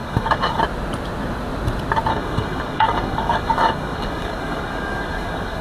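Stone pestle knocking and tapping against a stone mortar while spices are ground: a few light clicks and one sharp knock about two and a half seconds in.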